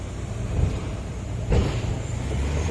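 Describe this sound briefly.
Heavy mining vehicle's diesel engine running with a steady low drone.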